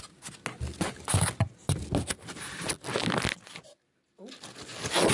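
Packaging being handled and torn: irregular tearing, rustling and scraping, with the sound cutting out for about half a second around three and a half seconds in.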